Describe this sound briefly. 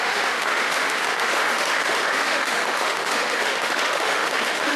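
Audience and cast applauding: many hands clapping together in a steady, dense patter.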